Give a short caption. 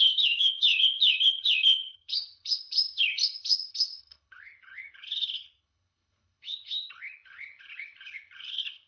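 Caged wambi mini singing loudly and continuously.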